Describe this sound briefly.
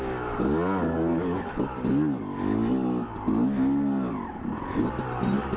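2005 Yamaha YZ250 two-stroke single-cylinder dirt bike engine revving up and down over and over under changing throttle on rough trail, with scattered knocks from the bike over rocks.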